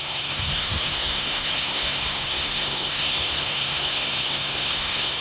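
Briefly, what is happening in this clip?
Model grasshopper beam engine running on compressed air, with a steady hiss of air from the engine and faint low thuds underneath.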